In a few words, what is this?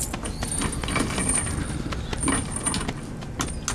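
keys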